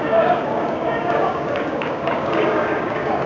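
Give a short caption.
Several men shouting and calling out over one another during running drills, with no clear words. Players' running footsteps sound underneath.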